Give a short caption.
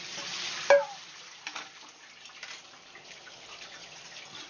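Tap water running steadily onto a whole chicken grunt (isaki) while a toothed metal fish scaler rasps off its scales in quick scraping strokes.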